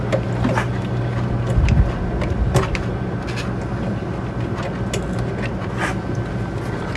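Low steady electrical hum from the bench setup, with faint scattered clicks and taps as test leads and cables are handled.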